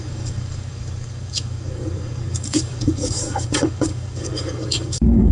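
Small paper pieces being handled on a craft desk: a few light taps and rustles as a small paper picture is set on a journaling card and pressed down with the fingertips. A little over four and a half seconds in, a steady low hum starts suddenly.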